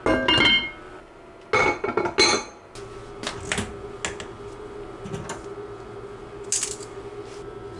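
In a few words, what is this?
kitchen utensils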